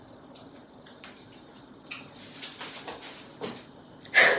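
A few faint light clicks from a saucepan being handled on a gas hob, then a short louder breathy sound near the end.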